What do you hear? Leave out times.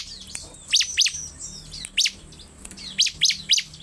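Bar-winged prinia (ciblek) singing: repeated bursts of rapid, high-pitched chirping notes.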